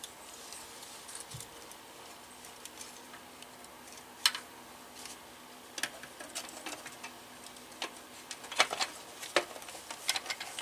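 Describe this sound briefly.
Scattered light clicks and knocks of hard plastic and metal telephone parts being handled as a Western Electric rotary desk telephone's housing, chassis and base plate are fitted back together.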